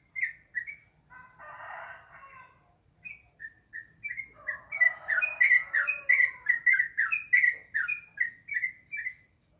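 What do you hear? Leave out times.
Caged yellow-vented bulbul (trucukan) singing long runs of quick, short chattering notes.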